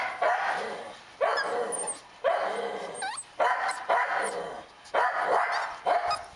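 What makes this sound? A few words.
puppy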